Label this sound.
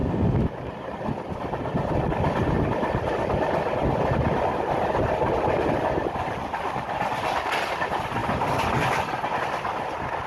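train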